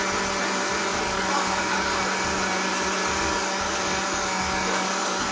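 Countertop blender running steadily at high speed, its motor holding one even hum while it churns a jug full of white liquid.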